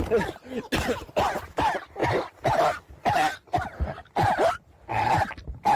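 Repeated harsh, cough-like vocal bursts, about two a second, each with a short downward-falling pitch.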